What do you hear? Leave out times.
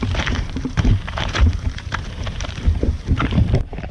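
Air-filled tires of Powerslide Kaze Tundra SUV off-road inline skates rolling over a gravel road: a dense crackle of grit under the wheels over a low rumble.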